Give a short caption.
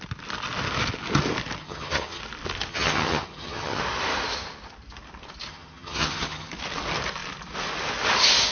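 Deer feed (sunflower seed, pellets and corn) being handled, mixed and poured into a metal deer feeder, with feed bags crinkling and rustling. It comes in irregular bursts.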